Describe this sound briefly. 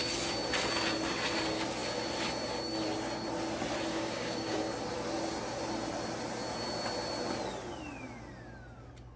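Upright bagless vacuum cleaner running with its hose attachment, sucking up bits of debris from carpet, with a few sharp clicks as grit rattles up the hose.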